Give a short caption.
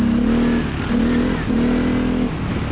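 ATV engine running while riding, its pitch rising and falling again and again as the throttle is worked, over a steady low rumble.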